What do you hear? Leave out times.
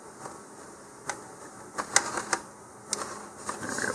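Handling sounds of a cardboard rocket body tube and a plastic line-marking guide.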